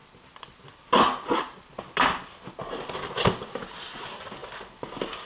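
Cardboard box being cut open and its flaps pulled back: several sharp rips and scrapes of packing tape and cardboard, the loudest about a second in, with rustling between.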